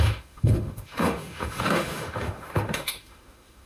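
Hands handling rice-paper sheets and a plastic packaging tray: about six short rustles and light knocks, stopping about three seconds in.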